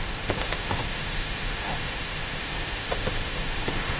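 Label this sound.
computer keyboard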